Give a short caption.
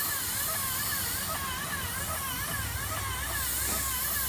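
Airless paint sprayer running steadily while primer is sprayed onto metal siding: a motor-pump whine that warbles up and down in a fast, even cycle over a low hum.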